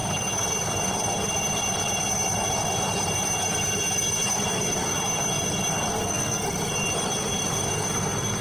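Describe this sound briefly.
Aérospatiale SA315B Lama helicopter running at flight power while it hovers low: a steady high-pitched whine from its Turbomeca Artouste turboshaft over a low drone from the rotor and drive, holding even throughout.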